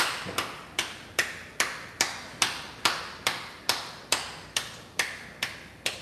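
Hands patting a ball of corn masa back and forth to shape a tortilla by hand: a steady rhythm of soft slaps, a little over two a second.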